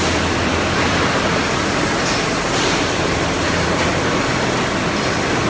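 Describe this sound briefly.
Seam welding machine running in production.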